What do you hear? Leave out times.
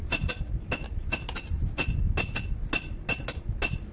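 Blacksmith's hand hammer beating a red-hot steel chopping blade, forged from an old power-tiller tine, on a steel anvil.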